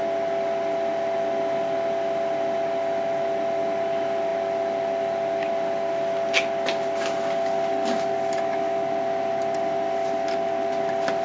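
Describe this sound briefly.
Steady hum of a computer's cooling fan.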